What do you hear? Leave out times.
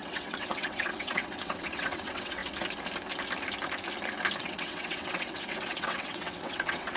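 Chicken pieces deep-frying in a small saucepan of hot oil: steady, dense sizzling with fine crackling.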